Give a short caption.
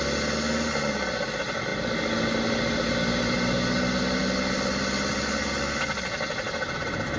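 Fiat Doblò van with a tuned 1.3 Multijet diesel engine and a big Garrett 1549 turbo, driving along, its engine note climbing and dropping back a few times.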